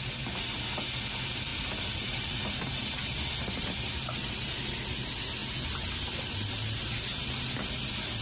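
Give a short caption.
Pollock fillets frying in oil on a hot grill pan: a steady sizzle with occasional faint crackles.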